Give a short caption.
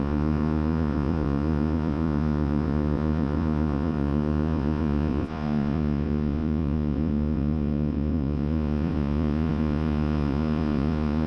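Steady, loud drone of ship's engine-room machinery, a dense rumble with several steady hum tones.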